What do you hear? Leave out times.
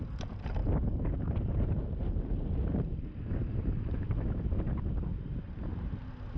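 A motor vehicle's engine hum, slowly rising in pitch, over steady outdoor noise.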